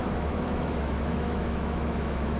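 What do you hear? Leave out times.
Mitsubishi Challenger four-wheel drive's engine running at a steady pitch as it drives up a dirt trail, over a low rumble of tyres and road noise.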